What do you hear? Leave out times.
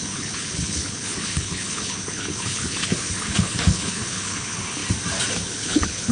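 Pembroke Welsh corgi puppies play-wrestling on a wooden floor: scattered scuffles and claw clicks and a few short puppy noises over a steady hiss.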